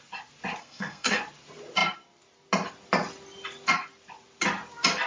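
A utensil clinking and scraping against a frying pan while stirring sloppy joe filling. The sharp clinks come irregularly, about two or three a second, with a short pause about two seconds in.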